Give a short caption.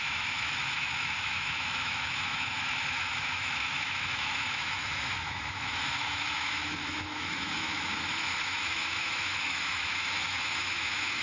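Wind rushing over the camera on a 1994 Honda CBR600F2 at road speed.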